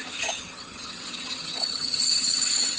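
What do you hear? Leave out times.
Small wood fire crackling under soapstone pots of water: scattered faint pops and ticks.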